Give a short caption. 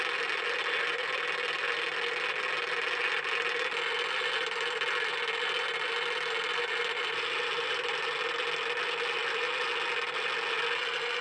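Magnetic stir bar rattling and grinding steadily in a reaction flask, the strange noise it makes as solid forms and thickens the mixture.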